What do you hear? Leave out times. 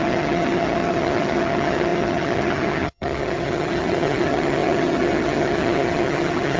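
Steady hum and rumble of a subway station platform.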